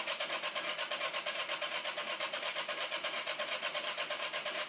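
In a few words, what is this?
diesel engine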